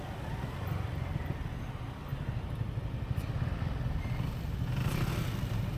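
Yamaha XSR 155's single-cylinder engine running steadily at low speed, heard from the saddle, with a short rush of noise about five seconds in.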